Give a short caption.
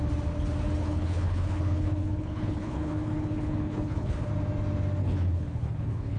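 Inside a moving city bus.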